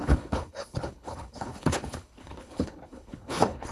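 Hands working the lid of a cardboard box loose and lifting it off: cardboard rubbing and scraping, with a few short taps and knocks.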